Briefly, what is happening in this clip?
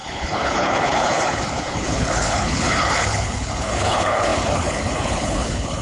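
Twin-engine jet airliner on final approach to landing, its engines a steady rushing hum at low power that swells and fades a few times. A low rumble of wind on the microphone runs underneath.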